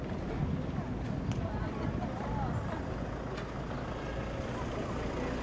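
Several people's voices over a steady low rumble, with a few short knocks.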